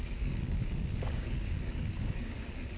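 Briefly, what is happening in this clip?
Wind buffeting the action camera's microphone on a moving mountain bike, with scattered knocks and rattles from the bike on a rough trail.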